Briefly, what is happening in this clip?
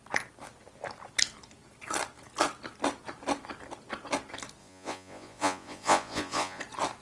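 Close-up chewing and crunching of sauce-coated fried chicken (yangnyeom chicken), a dense, irregular run of crunches and clicks.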